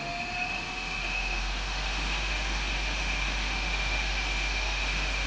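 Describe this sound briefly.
Electric spindle motor fed by a MicroMaster 440 inverter speeding up on command to the higher spindle speed of S6000.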